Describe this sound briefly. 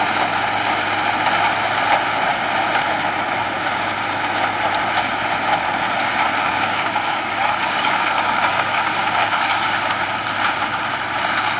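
Sugarcane harvester cutting and loading cane, its engine and machinery making a loud, steady din with a constant whine.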